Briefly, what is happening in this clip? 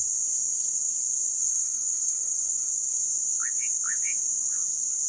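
A steady, high-pitched insect drone.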